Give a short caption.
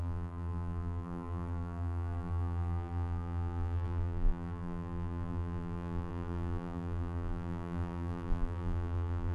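BMW R1200C motorcycle's boxer twin engine running steadily as the bike cruises along. The engine note shifts slightly a couple of times.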